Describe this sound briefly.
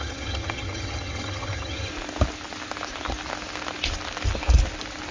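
Light rain.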